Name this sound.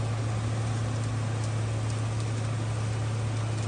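engine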